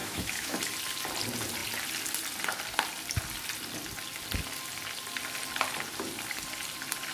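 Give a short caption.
Chopped garlic, whole dried red chillies, slit green chillies and cumin seeds sizzling and crackling in hot oil in a frying pan, being stirred with a spatula, with a few sharp knocks against the pan. This is a tadka (tempering) frying until the garlic turns light golden.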